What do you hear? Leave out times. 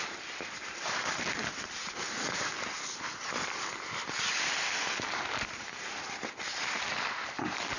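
Inflated sleeping pad and the nylon fabric of an Amok Draumr 5.0 XL hammock rustling and scraping against each other as the pad is pushed into the hammock's pad sleeve, with irregular crinkles and small knocks throughout.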